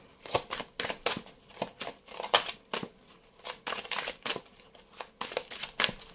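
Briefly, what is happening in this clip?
A tarot deck being shuffled by hand.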